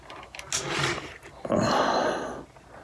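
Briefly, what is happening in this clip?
A man breathing between sentences.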